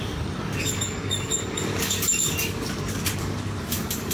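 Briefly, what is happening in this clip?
A motor vehicle's engine running nearby with a steady low hum, with traffic noise.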